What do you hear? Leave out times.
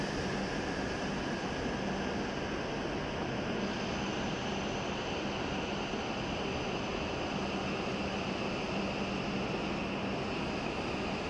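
W7 series Shinkansen train pulling into the platform and slowing, its cars rolling past with a steady rumble.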